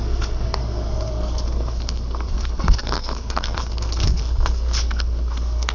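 Hand-held phone being carried while walking: scattered soft clicks and taps of handling and footsteps over a steady low hum, busiest in the middle seconds.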